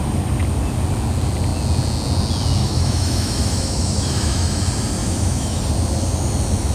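Open-field summer ambience: insects trilling in the grass, swelling for a few seconds midway, with a few short faint bird chirps over a steady low rumble.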